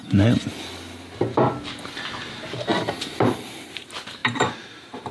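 Metal clinks and knocks of an old open-ended spanner being fitted to and worked against a nut on the cast gear of an antique post drill. The sharp clinks come at irregular intervals, about half a dozen in all.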